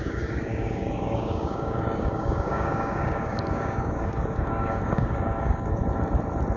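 Steady distant engine drone with a faint steady whine, over low wind rumble on the microphone.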